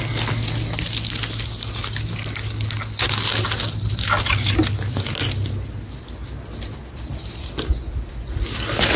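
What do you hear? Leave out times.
Footsteps crunching and rustling through dry fallen leaves.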